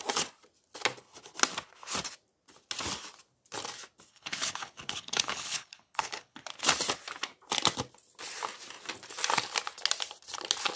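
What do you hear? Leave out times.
Sheets of paper being handled, cut with scissors and folded: an irregular run of rustling, crinkling and sharp snips.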